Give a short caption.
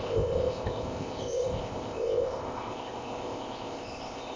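Outdoor birdsong.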